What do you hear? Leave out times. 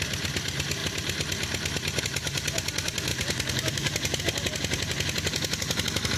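Petter single-cylinder diesel engine running with a steady, rapid chugging beat while it drives a belt-driven water pump.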